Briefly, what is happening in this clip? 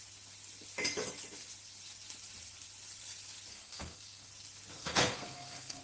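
Cherry tomatoes sizzling in a frying pan on a gas hob, a steady hiss throughout.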